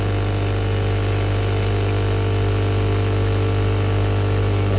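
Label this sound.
air pump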